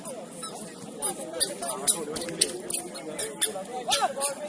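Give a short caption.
Distant voices calling across a football match.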